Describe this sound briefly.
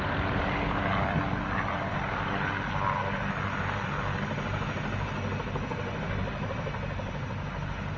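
Rotors and turboshaft engines of low-flying Mi-2 and MD500 helicopters.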